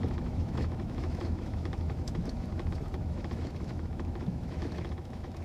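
Car driving slowly over a cobbled roadway in a narrow stone tunnel, heard inside the cabin: a steady low tyre rumble with many small rattles and knocks.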